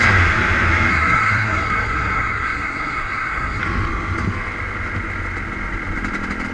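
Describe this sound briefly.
Yamaha YZ250 two-stroke dirt bike engine running under way.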